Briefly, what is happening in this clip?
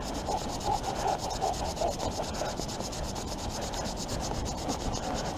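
Knife shaving and scraping wood while carving a wooden spoon.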